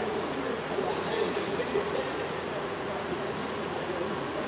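Steady, unbroken high-pitched chirring of insects over a faint low background murmur.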